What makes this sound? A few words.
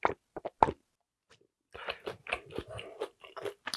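eating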